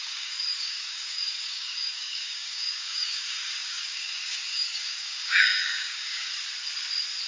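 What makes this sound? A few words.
insects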